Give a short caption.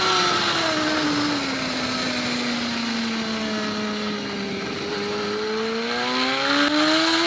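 BMW S1000RR inline-four engine at racing revs, its pitch sweeping down and up in long slow swings with wind rush throughout.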